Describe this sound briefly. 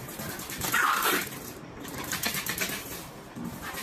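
Small puppy barking in short, sharp yaps.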